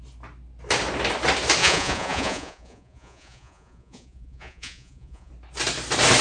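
Large sheet of black vinyl wrap film rustling and crinkling as it is pulled and draped over a golf cart's front body panel, in two bursts: a longer one about half a second in and a shorter, louder one near the end.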